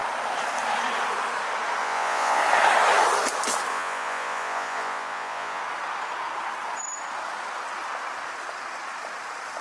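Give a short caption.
Road traffic on a city street: a steady hiss of tyres and engines.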